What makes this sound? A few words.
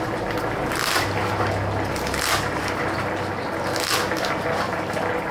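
kitchen knife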